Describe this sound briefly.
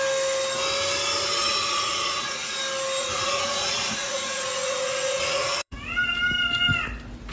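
Handheld cordless vacuum cleaner running steadily with a constant motor whine.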